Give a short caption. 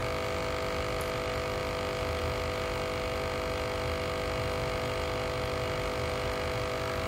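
Small aquarium air pump running with a steady electric hum that does not change.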